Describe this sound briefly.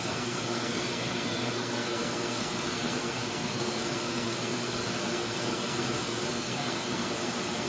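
Steady whoosh of a fan with a faint low hum, unchanging throughout.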